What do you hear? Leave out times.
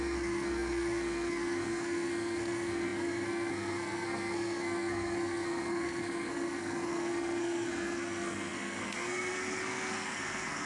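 Numatic cylinder vacuum cleaner motor running steadily, with a rushing air noise and a constant hum.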